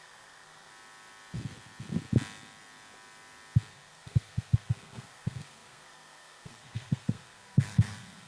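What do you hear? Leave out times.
Steady electrical hum from a sound system, with a few soft knocks.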